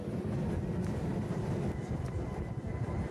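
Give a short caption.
Cabin noise of a Wizz Air Airbus A320-family jet on the runway: a steady rumble from the engines and wheels.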